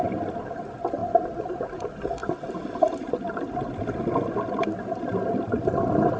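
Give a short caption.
Underwater scuba breathing through a regulator: a steady bubbling rumble of exhaled air.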